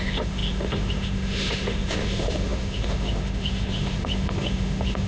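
Newly hatched chicks peeping faintly and repeatedly, short falling peeps several a second, over a steady low hum. A few sharp taps sound in the second half.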